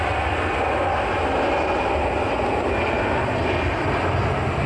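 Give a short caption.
Airbus A320-200 jet engines at takeoff thrust.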